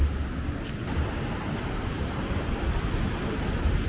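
Sea surf washing steadily onto a sandy beach, with wind gusting on the microphone as a fluctuating low rumble.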